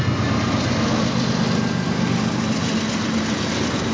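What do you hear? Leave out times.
CN freight train passing at close range.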